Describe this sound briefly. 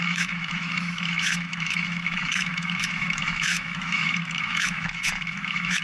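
Single-speed bicycle rolling along a trail, heard from its own frame.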